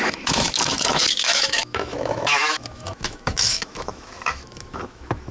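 An uneven run of clicks, clinks and rattles from small parts and wire connectors being handled during assembly.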